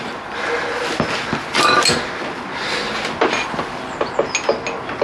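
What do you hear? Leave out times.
Metal clinks and knocks from a breaker bar and 46 mm socket being heaved on the seized rear hub nut of a Honda VFR800.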